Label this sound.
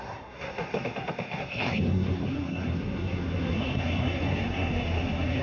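car engine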